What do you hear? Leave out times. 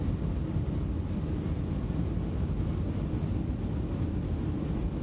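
Steady low rumble of a jet airliner's engines and wheels heard inside the cabin as it rolls along the runway after landing.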